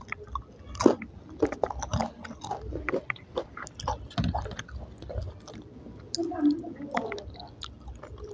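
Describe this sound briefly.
Close-up eating of dal, rice, papad and salad.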